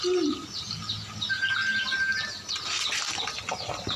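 Birds chirping busily all through, with one held, steady whistled note about a second long partway through, and a sharp click near the end.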